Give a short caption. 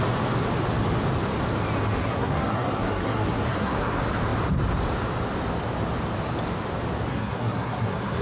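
Distant radio-controlled tricopter's electric motors and propellers running in flight, under steady wind noise on the microphone.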